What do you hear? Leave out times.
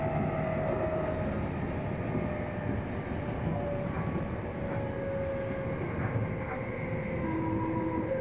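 Onboard running noise of a Meitetsu 1000/1200-series electric train, motor car Mo 1414, rolling on the rails, with a whine slowly falling in pitch.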